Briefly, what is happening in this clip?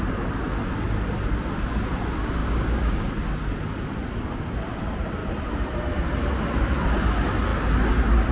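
City street traffic noise along a busy boulevard: a steady rumble of passing cars, swelling and fading as vehicles go by.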